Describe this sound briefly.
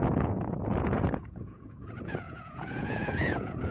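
Wind buffeting the microphone in gusts on an open boat at sea.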